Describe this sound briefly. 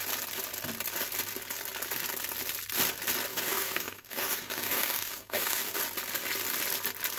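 Clear plastic sponge wrappers crinkling and rustling almost without a break as gloved hands open them and pull out the foam sponges, with a few brief pauses.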